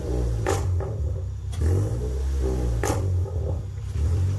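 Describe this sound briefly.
Toyota Corolla hatchback's 2.0-litre four-cylinder (M20A-FKS) being revved over and over while parked, the pitch climbing and falling about a dozen times.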